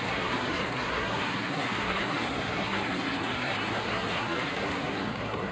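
Loud, steady rush of wind and road noise from a car travelling at speed.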